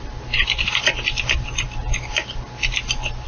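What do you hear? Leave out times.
Typing on a computer keyboard.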